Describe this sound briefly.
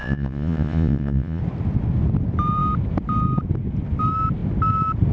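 Paragliding variometer signalling lift in a thermal: a steady tone.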